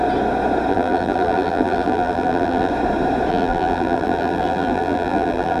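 Steady hiss and hum of a cooking burner under a pot of mushroom udon coming to the boil, with a constant tone running through it.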